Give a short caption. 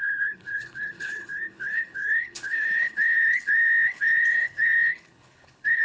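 A person whistling at a dog to catch its attention: a long run of quick short notes on one pitch that rises slightly.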